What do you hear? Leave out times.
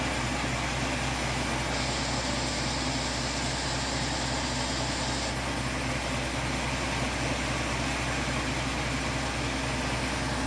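Large sawmill band saw running and cutting lengthwise through a teak slab: a steady, loud mechanical noise.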